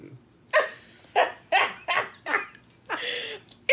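Hearty laughter: five short, loud bursts about half a second apart, then a longer breathy one about three seconds in.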